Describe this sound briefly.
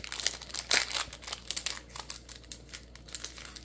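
Foil Pokémon booster-pack wrapper being torn open and crinkled by hand.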